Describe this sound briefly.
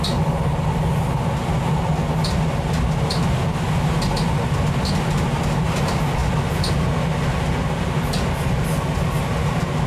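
Diesel train running along the line, heard from on board: a steady low engine and running drone, with short, light, high-pitched clicks now and then.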